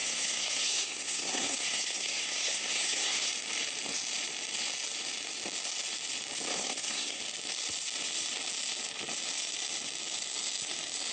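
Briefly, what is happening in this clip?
Stick-welding arc: a coated electrode burning in a steady, crackling sizzle as a weld bead is run joining a steel hitch shank to a bench vise.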